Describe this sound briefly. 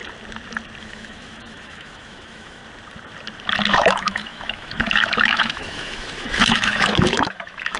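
Breaking surf and sea water splashing over a GoPro at the waterline, the camera washed over and dipping under the surface. The splashes come in irregular loud rushes.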